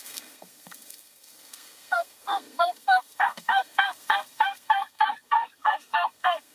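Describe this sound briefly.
Turkey yelping.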